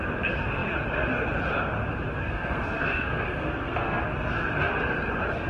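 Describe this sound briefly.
Ambience of a large exhibition hall: a steady drone of ventilation noise with a murmur of many distant voices.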